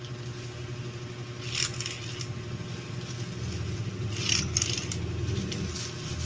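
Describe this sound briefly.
Plastic wet-wipe lids being handled and tested, with scattered sharp clicks of the flip-tops snapping and the crinkle of plastic wrap.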